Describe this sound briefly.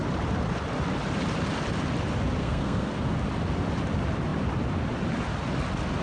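Ocean surf: waves breaking offshore and shallow water washing across wet sand, a steady rushing hiss over a low rumble.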